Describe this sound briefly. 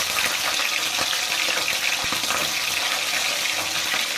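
Bone-in broiler chicken pieces dropped into hot oil in a metal kadai.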